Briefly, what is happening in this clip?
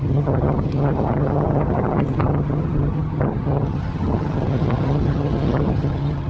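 Wind buffeting the microphone of a bike-mounted action camera while riding along a road, mixed with road and traffic noise.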